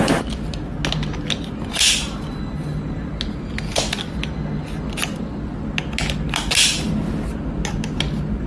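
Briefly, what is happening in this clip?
A series of sharp plastic clicks and snaps as a Tajima tape measure is pushed into and pulled from its clip-on plastic belt holder.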